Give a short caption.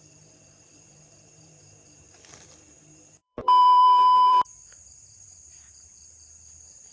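Night insects chirring steadily in a high, fast-pulsing trill.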